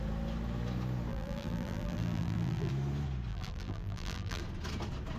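Isuzu V-Cross pickup's engine running under load, its pitch rising slightly. About three and a half seconds in, a quick run of sharp knocks and clatters comes in over the engine.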